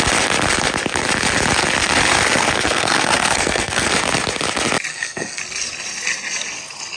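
A long string of firecrackers going off, a dense, rapid run of sharp bangs and crackles that stops abruptly about four and a half seconds in.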